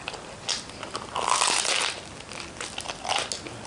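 Close-miked crunching of a crisp Chicago deep-dish pizza crust being bitten and chewed, in a few separate crunches with the loudest cluster about halfway through.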